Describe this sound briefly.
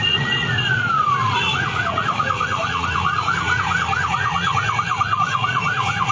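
Several escort sirens sounding at once.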